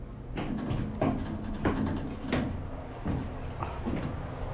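Footsteps climbing a steep steel ship's ladder, each step a ringing knock on the metal treads, about every two-thirds of a second, over a steady low hum.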